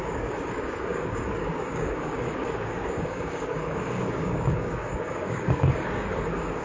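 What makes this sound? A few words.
room tone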